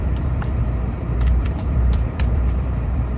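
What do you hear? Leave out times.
Steady low engine rumble of a tugboat's running machinery.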